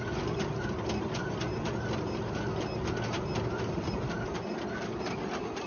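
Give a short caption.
McCormick-Deering threshing machine running empty on a test run, driven by a long flat belt from a tractor: a steady mechanical whir and rattle of its spinning pulleys, belts and chains, with fast, even clicking throughout.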